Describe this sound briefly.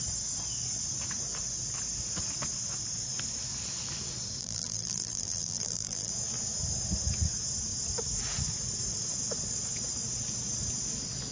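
Steady, high-pitched chorus of insects.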